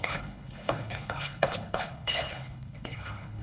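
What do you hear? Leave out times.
Metal spoon stirring and scraping corned beef in an aluminium pot.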